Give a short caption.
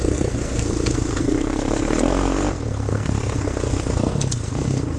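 Honda 400EX quad's single-cylinder four-stroke engine running under changing throttle, its pitch rising and falling. Knocks and clatter come from the machine bouncing over rocks.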